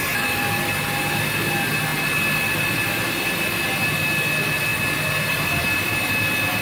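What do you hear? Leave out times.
Casing cold-cutting machine running steadily on well casing: a constant hissing noise with a steady high whine.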